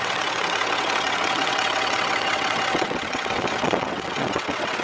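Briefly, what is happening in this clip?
A sewer truck's diesel engine idling steadily, with a loud whirring hiss throughout.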